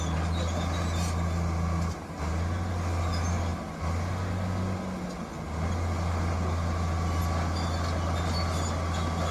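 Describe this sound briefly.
Heavy diesel engine of an earthmoving machine working under load, a loud steady low drone that dips briefly now and then, with scattered higher clatter.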